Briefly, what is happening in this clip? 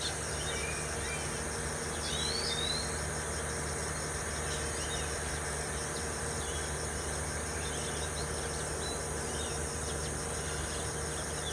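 Steady outdoor ambience of insects chirping in a high, even drone, with a low steady hum underneath.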